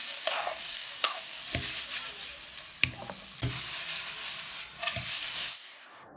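Chicken hearts sizzling in ghee in a non-stick frying pan while a spatula stirs them, knocking against the pan about six times. Near the end the sizzle cuts off sharply, leaving a fainter steady hiss.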